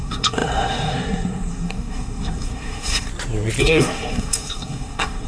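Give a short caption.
Intermittent metallic clinks and knocks of hand tools, the engine hoist chain and a loosened motor mount being worked in a car's engine bay.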